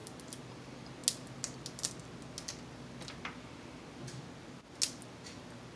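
Fingers picking apart cooked crab shell: scattered sharp clicks and small cracks at an irregular pace, the loudest about a second in and another about five seconds in.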